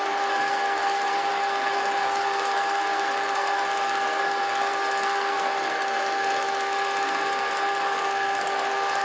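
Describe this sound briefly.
Vintage film projector running: a steady motor whir with a constant whine.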